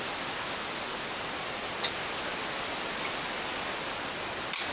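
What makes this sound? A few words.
hand tool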